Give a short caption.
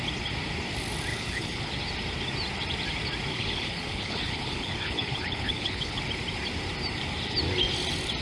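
Steady chorus of insects chirring and chirping in the bush.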